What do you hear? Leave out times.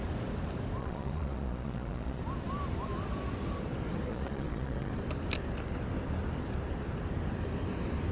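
Wind buffeting the microphone, a steady low rumble throughout.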